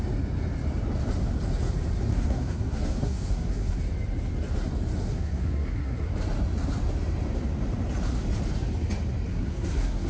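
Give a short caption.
Freight train of flatcars carrying trash containers rolling past close by: a steady, heavy rumble of steel wheels on rail, with many clicks as the wheels pass over rail joints.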